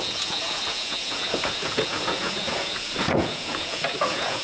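Light knocks and scrapes from wooden formwork boards being handled and lined up, with one louder thump about three seconds in, over a steady high hiss.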